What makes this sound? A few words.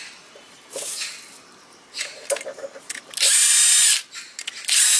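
power tool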